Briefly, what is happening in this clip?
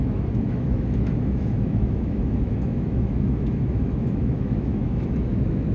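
Steady cabin noise inside an Airbus A319-112 in flight: the hum of its CFM56-5B turbofan engines and the airflow along the fuselage, heard from inside the cabin.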